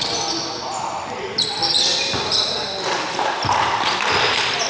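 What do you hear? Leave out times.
Basketball bouncing on a hardwood gym floor during live play, with players' voices calling out, all echoing in the hall.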